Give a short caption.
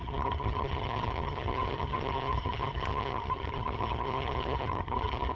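Mountain bike rolling fast downhill on a dirt and gravel trail: a steady rumble of tyres on dirt and wind on the microphone, with many small knocks and rattles as the bike goes over rough ground.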